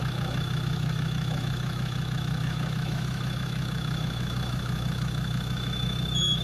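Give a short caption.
Land Rover Td5 five-cylinder turbodiesel idling steadily on a steep off-road slope.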